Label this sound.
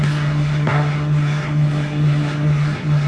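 spatula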